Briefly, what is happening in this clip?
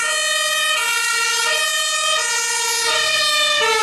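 German two-tone emergency vehicle siren (Martinshorn) switching back and forth between a high and a low note.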